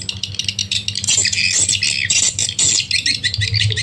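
Recorded swiftlet calls played through two horn tweeters from a Piro MW-88 swiftlet sound player: rapid, high twittering chirps without a break, over a steady low electrical hum.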